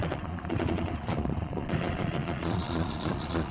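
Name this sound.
gunfire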